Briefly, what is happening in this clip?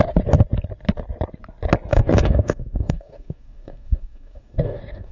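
Pond water heard through a submerged camera.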